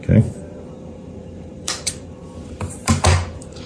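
A single sharp click, then a quick cluster of sharp clicks about three seconds in, the loudest of them, from hands handling sewing tools and thread at a table.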